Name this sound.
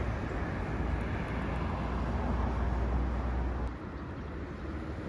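road traffic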